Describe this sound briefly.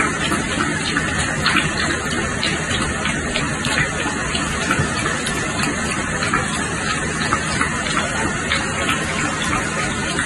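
Newborn puppies suckling at their mother.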